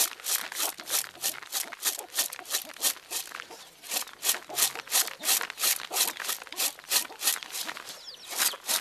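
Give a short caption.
Hulled rice shaken in a shallow winnowing tray.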